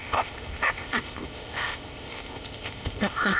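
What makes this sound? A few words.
duck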